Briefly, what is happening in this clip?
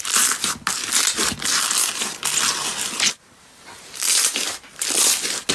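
Slime being squeezed, pressed and stretched by hand, with quick irregular crackling and squelching.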